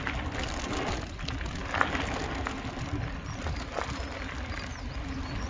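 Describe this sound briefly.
Mountain bike rolling fast down a gravel trail: tyres crunching over loose stones with wind rumbling on the handlebar-mounted microphone, and scattered clicks and rattles from the bike.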